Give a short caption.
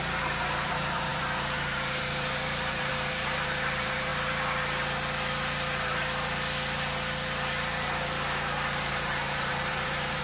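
Pressure washer running steadily, the pump motor's hum under the hiss of the spray jet washing a tub of sea cucumbers.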